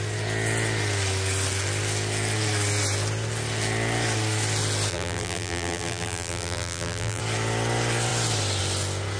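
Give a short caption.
Petrol brush cutter running at high speed while cutting through ferns and weeds.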